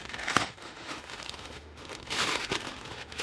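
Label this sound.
plastic packaging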